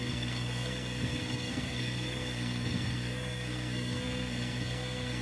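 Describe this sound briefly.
Kubota KX015-4 mini excavator's three-cylinder diesel engine running steadily under hydraulic load while the boom, arm and bucket are worked.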